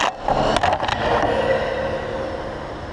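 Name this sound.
RC car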